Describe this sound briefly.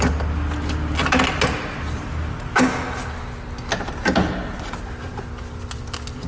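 Steel hose clamp pliers working a spring hose clamp on a rubber radiator hose: a series of scattered metallic clicks and clanks as the clamp is squeezed open and slid back, over a low steady hum.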